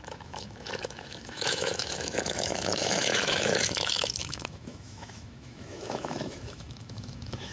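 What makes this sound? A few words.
mixing bowl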